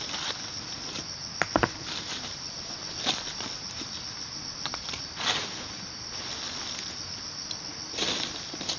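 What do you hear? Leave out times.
Insects droning steadily at a high pitch, with stones and a brick knocking together several times as they are moved and set down by hand.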